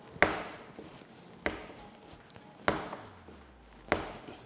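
Sourdough bread dough being kneaded by slap and fold: slapped down onto the counter four times, about once every second and a quarter.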